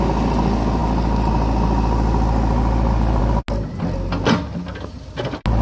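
Diesel engine of a JCB 3DX backhoe loader running steadily. The engine sound cuts off abruptly a little past halfway and returns shortly before the end. In the quieter stretch between, there is one loud, sharp knock, the loudest moment.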